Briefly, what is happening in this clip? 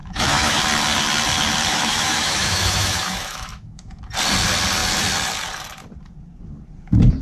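Milwaukee cordless ratchet running in three steady bursts.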